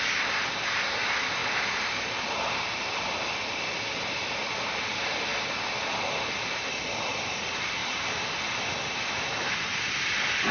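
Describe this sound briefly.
Airbrush hissing steadily as it mists paint onto a figure.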